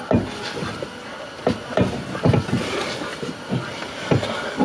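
Several sharp, irregularly spaced metallic clunks and knocks as the replacement steering column shaft in a Fiat 500 is worked into place under the dashboard by hand.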